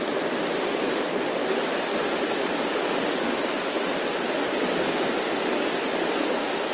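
Steady rush of a small creek's flowing water, even and unbroken. A few faint, short high peeps sound now and then over it.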